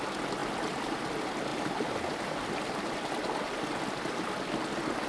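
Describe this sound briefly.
Creek water flowing steadily and trickling over fallen branches, an even rush of running water with no breaks.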